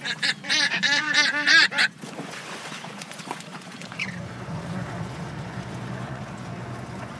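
Seabirds flocking over a fishing boat, giving a quick run of calls between about a half and two and a half seconds in. From about halfway, a boat engine runs with a low, steady hum.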